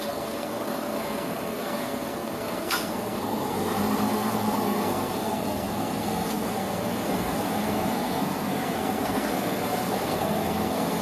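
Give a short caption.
Mercedes-Benz Citaro G C2 articulated bus idling while stationary, its engine running with a steady low hum.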